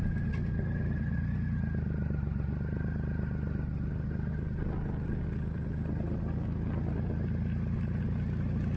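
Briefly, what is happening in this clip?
Motorcycle engine running steadily at low road speed, heard from the rider's seat, with a thin high whine that dips and rises in pitch.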